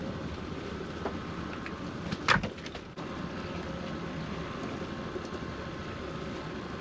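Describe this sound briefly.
Small fishing boat's engine running steadily, with wind on the microphone.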